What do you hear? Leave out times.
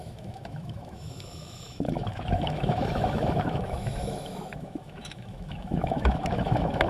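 Scuba regulator breathing underwater.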